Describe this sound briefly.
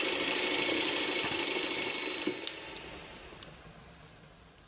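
Mechanical kitchen timer ticking.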